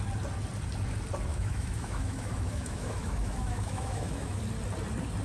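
Steady outdoor background hiss, an even rushing noise with no distinct events.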